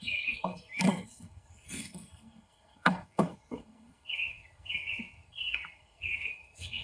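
Wooden beehive frames knocking and clacking as they are pushed together in the hive box, with a few sharp clacks about three to three and a half seconds in. Then a small bird gives a run of short chirps, about half a second apart.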